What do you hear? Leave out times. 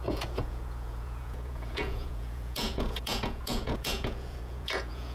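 Metal clicks and knocks of engine parts and hand tools during reassembly of a Predator 301cc engine, as the cylinder head is set on the block and its bolts are tightened with a long wrench.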